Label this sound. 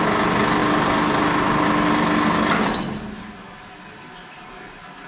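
bending machine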